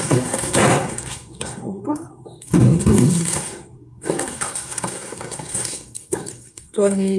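Cardboard box and plastic wrapping being handled during unboxing: irregular rustling and crinkling with small clatters, and a loud knock about three seconds in.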